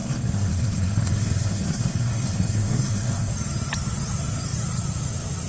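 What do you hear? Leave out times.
Outdoor ambience: a steady high insect drone over a continuous low rumble, with a few faint ticks.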